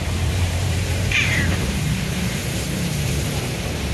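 A cat gives one short, high mew that falls in pitch, about a second in, over a low steady rumble.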